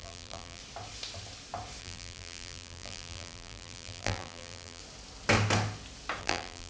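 Onions and green chilies sizzling in mustard oil in a non-stick pan as they are stirred with a spatula. A few light knocks early on give way to several sharper clatters of spatula and pan in the second half, the loudest about five and a half seconds in.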